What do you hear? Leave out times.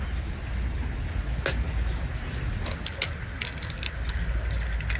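Eggs being cracked against a glass mixing bowl and their shells pulled apart: a run of sharp taps and shell crackles.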